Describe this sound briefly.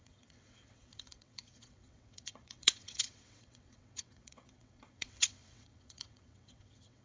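Small insulated wires being twisted and handled by fingers: scattered faint scratches and clicks.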